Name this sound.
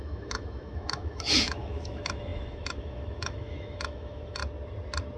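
fuel pump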